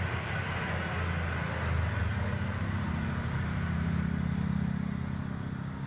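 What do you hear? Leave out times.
Heavy trucks and other traffic passing on a wet road: diesel engines droning under a steady hiss of tyres on the wet asphalt.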